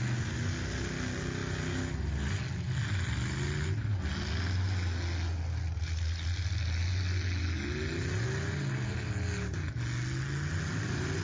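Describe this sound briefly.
Demolition derby cars' engines revving hard and repeatedly, several at once, their pitch rising and falling over and over as the cars accelerate, reverse and shove each other.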